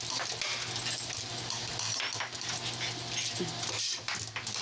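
Air hockey table with its air blower running as a steady hum and hiss, and irregular hard plastic clacks and knocks on the table as a dog plays with the puck.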